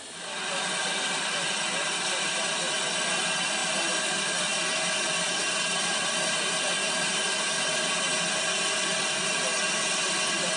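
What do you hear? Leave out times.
Safety valves of a GWR large prairie tank locomotive blowing off: a loud, steady roar of escaping steam, the sign of a boiler at full pressure.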